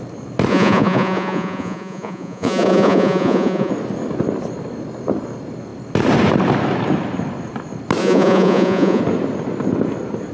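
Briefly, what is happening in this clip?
Dragon Blast consumer aerial firework going off.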